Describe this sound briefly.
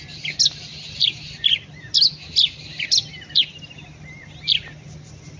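Small birds chirping with short, sharp calls.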